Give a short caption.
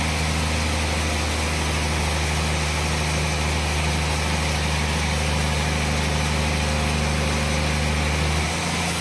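Large band sawmill running, its blade sawing lengthwise through a big teak log: a loud, steady sawing hiss over the machine's low drone.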